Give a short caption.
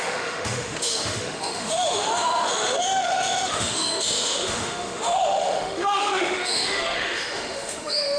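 Basketball game sounds echoing in a large gym: a ball bouncing on the hardwood court, repeated short high sneaker squeaks and players' and spectators' voices calling out.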